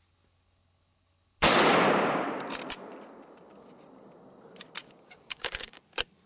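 A single hunting rifle shot, a sudden loud crack that echoes and rolls away over about two seconds. A few short sharp clicks follow near the end.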